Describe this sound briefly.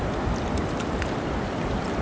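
Steady rushing of river water, with low wind buffeting on the microphone in gusts.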